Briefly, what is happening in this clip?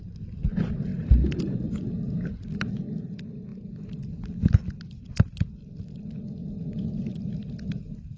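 Underwater ambience picked up by a camera's microphone beneath the surface: a steady muffled low rumble of moving water, with scattered sharp clicks and knocks.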